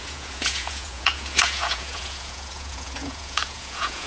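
A few short, sharp clicks and light knocks over a low steady hum, the loudest two about a second and one and a half seconds in, another near the end.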